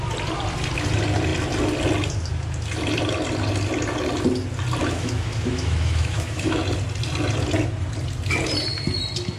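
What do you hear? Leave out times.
Tap water running into a stainless steel sink and splashing off a black non-stick pan as it is rinsed and rubbed by hand.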